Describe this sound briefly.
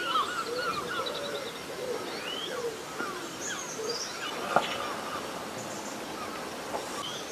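Birds calling outdoors, a mix of short rising-and-falling calls and chirps, some in quick repeated series.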